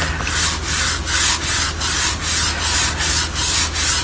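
Small pastel applicator rubbing PanPastel onto cardstock in quick, even back-and-forth strokes, about three a second, faint and soft.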